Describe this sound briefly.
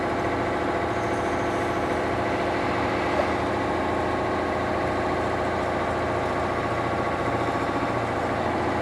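Heavy truck's diesel engine heard from inside the cab, pulling steadily up a climb held in third gear. The note stays even throughout.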